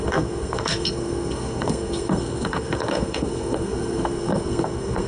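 Irregular light clicks and taps of a metal folding knife being handled, about a dozen, unevenly spaced, over a steady low hum.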